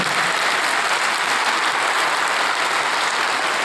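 Congregation applauding: steady, even clapping that eases off slightly toward the end.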